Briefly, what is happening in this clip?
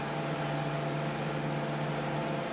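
SANY SY37 RZ5 truck-mounted concrete pump running under load.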